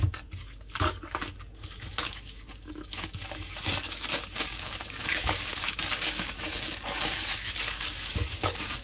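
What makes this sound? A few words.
plastic wrap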